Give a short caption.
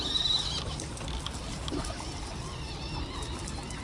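Traxxas TRX-4M mini crawler's small brushed electric motor and geartrain whining in spells as it drives over sand, the high pitch wavering with the throttle, under a steady low rumble.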